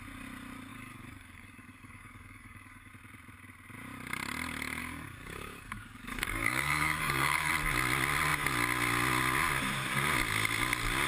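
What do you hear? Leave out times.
A sport quad's engine heard from the rider's helmet camera, revving up and down as it is ridden around a dirt track.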